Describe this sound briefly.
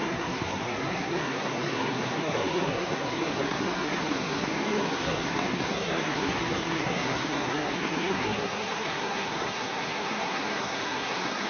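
Steady rushing noise of running water.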